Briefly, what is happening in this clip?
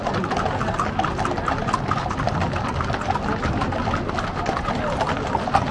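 Hooves of many horses clip-clopping at a walk on a paved street, a dense run of overlapping hoof strikes, with crowd chatter underneath.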